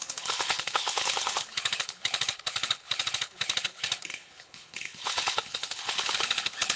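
Airsoft rifles firing in rapid full-auto bursts, a fast stream of sharp clacks that stops and starts several times, with a lull a little past the middle.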